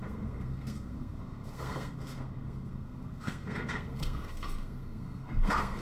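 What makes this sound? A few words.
card pack wrapper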